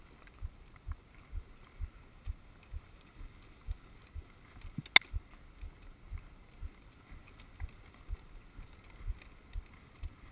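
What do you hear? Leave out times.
A dog sled gliding over a packed snow trail behind its running team.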